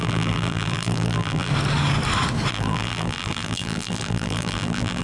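Graphite pencil scratching on paper in many short strokes as a drawing is sketched, with one sharp click a little under four seconds in.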